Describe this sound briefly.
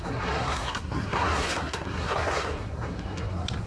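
Water splashing and sloshing as a topwater frog lure is worked across the surface of flood water, with many short sharp clicks and a steady low rumble underneath.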